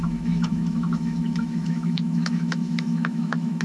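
Boat motor running with a steady low hum while trolling, with a quick series of sharp clicks in the second half.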